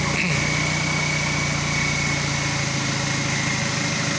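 Toyota 4Runner's turbo diesel engine running steadily at low revs while crawling over rocks, with a steady high whine over it. About half a second in there is one short, loud sound that sweeps quickly down in pitch.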